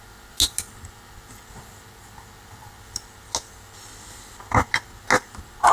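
Small plastic parts of a DJI O4 air unit clicking as they are handled and fitted together by hand: a handful of sharp separate clicks, then a short rustle near the end.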